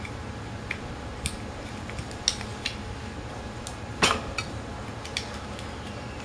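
Light clicks and clacks of a wheelchair caster wheel and its small metal parts being handled during disassembly, scattered irregularly, with one louder clack a little after three and a half seconds in.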